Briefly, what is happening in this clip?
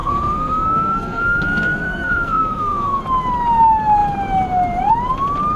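Emergency vehicle siren on a wail.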